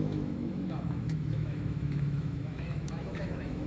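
A car engine idling steadily, with two brief clicks.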